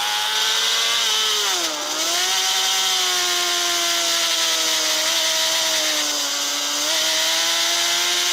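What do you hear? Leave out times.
Honda CBR600RR's inline-four engine running high in the revs under hard acceleration.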